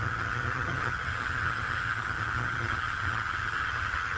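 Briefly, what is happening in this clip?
Motorcycle cruising at a steady speed, its engine running evenly under a constant rush of wind over the camera.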